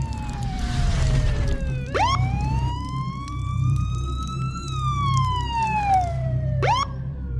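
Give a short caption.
Siren wailing in a slow falling and rising tone.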